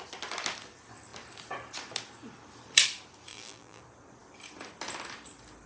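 Cat feather-wand toy's metal clip clinking sharply on wooden floorboards about two and a half seconds in, amid soft rustles and scrapes as the feather lure is dragged across the floor.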